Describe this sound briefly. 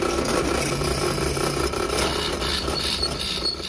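Drill press running steadily as its bit bores into solid maple, cutting shavings.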